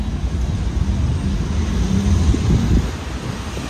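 Low rumble of outdoor city street noise: traffic with some wind on the microphone, swelling a little between two and three seconds in.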